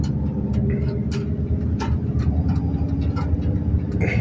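Scattered sharp metal clicks and taps at the pickup's trailer hitch as a car-hauler trailer is coupled, over the steady low hum of an idling truck engine.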